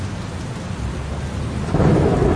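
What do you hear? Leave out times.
Steady rain with thunder rumbling deep and low.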